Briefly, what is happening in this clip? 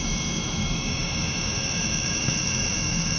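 Ultrasonic cleaning bath running with a water-filled bottle immersed: a steady hiss with several high ringing tones over a low hum.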